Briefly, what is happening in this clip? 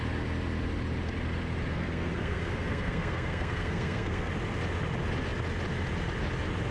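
Go-kart engine running steadily under power, its pitch shifting a little as the throttle changes.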